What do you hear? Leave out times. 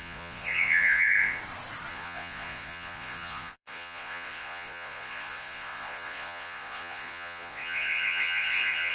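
Caged songbird calling.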